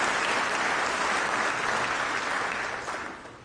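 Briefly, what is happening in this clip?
Audience applauding.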